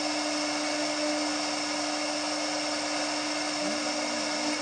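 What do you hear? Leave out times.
Spindle of a Tiptopcnc 1325 CNC router running steadily while its bit carves a relief into MDF board: a constant whine over the even hiss of the cut.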